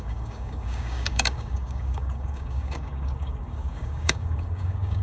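Pliers working a hose clamp on a transmission cooler coolant hose: two sharp metallic clicks, about a second in and about four seconds in, over a steady low rumble.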